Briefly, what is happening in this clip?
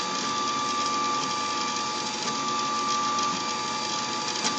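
Desktop FDM 3D printer printing.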